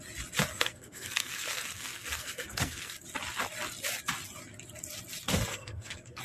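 Plastic packaging bags rustling and crinkling as they are handled and opened, with several sharp crackles spread through.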